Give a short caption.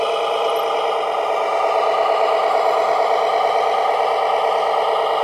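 Radio-controlled Mercedes-Benz Arocs logging truck running, a steady engine-like drone with several held tones that shift slightly in pitch.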